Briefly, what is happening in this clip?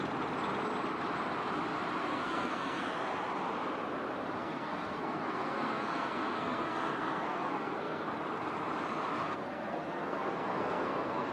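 Street traffic with buses and cars running past: a steady mix of engine and road noise.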